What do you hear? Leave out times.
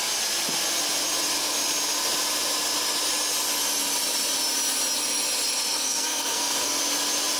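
Portable table saw running steadily.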